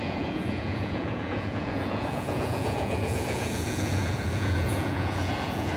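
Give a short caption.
Double-stack intermodal freight cars of a BNSF train rolling past, steel wheels running steadily over the rails.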